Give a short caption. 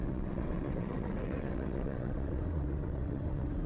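BNSF covered hopper cars of a freight train rolling past at close range: a loud, steady rumble of steel wheels on rail.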